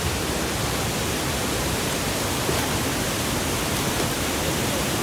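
Steady, even rush of Hogenakkal Falls pouring into the churning river below.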